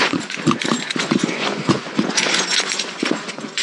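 Footsteps on a sandy, gritty trail: a string of irregular scuffing steps.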